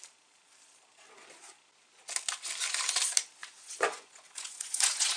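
Crinkling of a soy sauce rice cracker's plastic wrapper being picked up and handled. It starts about two seconds in and goes on in loose bursts, with a light knock about four seconds in.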